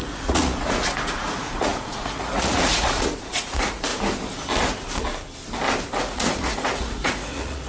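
Boxing gloves smacking on gloves, arms and headgear during sparring: a string of sharp, irregularly spaced punch impacts.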